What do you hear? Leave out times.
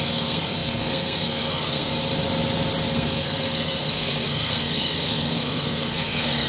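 A few small metal clicks.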